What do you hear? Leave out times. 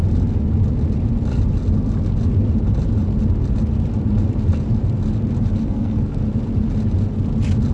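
Car interior noise while driving on a wet road: a steady low rumble of engine and tyres.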